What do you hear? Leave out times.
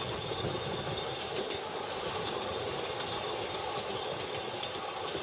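Ride-on miniature railway locomotive running along small-gauge track, a steady running noise with its wheels clicking over the rail joints.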